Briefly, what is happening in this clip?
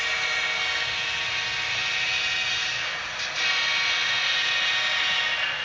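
Model diesel locomotives' sound-decoder audio from small onboard speakers.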